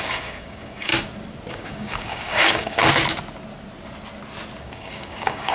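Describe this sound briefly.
Hand-stitching and handling of leather: waxed thread drawn through punched holes in short rasping pulls, mixed with taps and rustles of the leather pieces.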